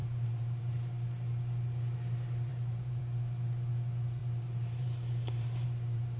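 A steady low hum, with one faint click about five and a half seconds in.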